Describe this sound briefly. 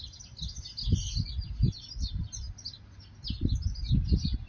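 A flock of house sparrows chirping continuously, many short overlapping chirps.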